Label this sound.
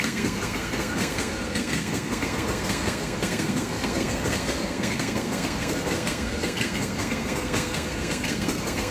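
train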